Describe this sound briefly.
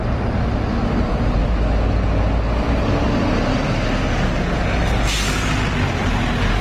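City bus engines running in heavy street traffic.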